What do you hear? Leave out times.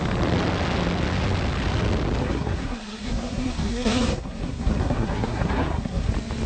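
3DR Solo quadcopter in flight heard from on board: the steady hum of its electric motors and propellers under heavy wind buffeting on the microphone, with the motor pitch shifting slightly as it manoeuvres.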